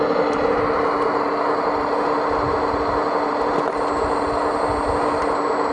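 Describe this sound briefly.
Radio-controlled model vehicle running steadily: an even motor noise with two held humming tones.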